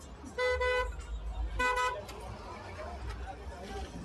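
A vehicle horn honks twice, two short toots a little over a second apart, the first slightly longer than the second.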